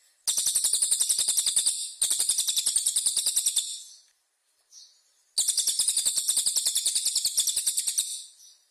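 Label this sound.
songbird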